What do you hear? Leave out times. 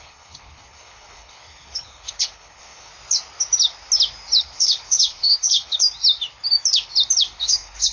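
Saffron finch singing.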